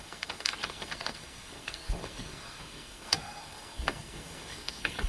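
Irregular clicks, taps and a few dull thumps of hand work on a plastic pontoon-boat seat base as its hinges are fitted and screwed on.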